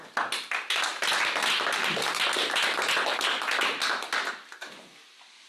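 Audience applauding: many hands clapping, starting abruptly a fraction of half a second in and fading out about four and a half seconds in.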